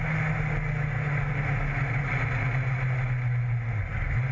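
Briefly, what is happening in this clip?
Modlite dirt-track race car's engine heard from inside the cockpit.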